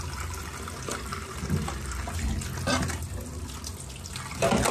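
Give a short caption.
A few short knife clicks while potatoes are peeled.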